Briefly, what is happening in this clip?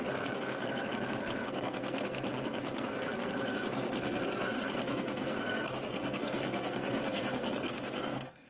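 Brother computerised embroidery machine stitching at speed: the needle runs in a fast, even rhythm, with a short rising whine recurring several times as the hoop moves.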